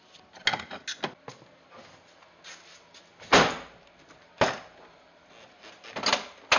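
Plastic retaining clips of a Chevrolet Aveo's interior door trim panel popping loose as the panel is pulled off the door by hand: a series of sharp snaps and knocks, the loudest about three and a half seconds in.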